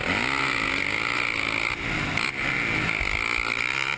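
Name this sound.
dirt bike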